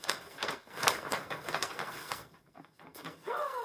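Paper and plastic packaging rustling and crinkling as it is pulled open and handled, dense and clicky for about two and a half seconds. Near the end a short exclaimed vocal sound rises then falls in pitch.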